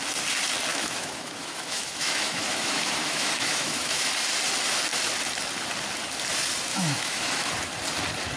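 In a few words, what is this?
leaves rustling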